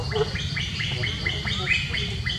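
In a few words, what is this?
bird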